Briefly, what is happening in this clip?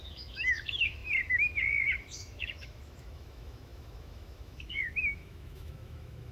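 Songbirds singing in short trilled and warbling phrases, several in a row.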